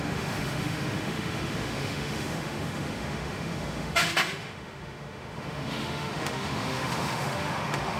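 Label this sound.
horn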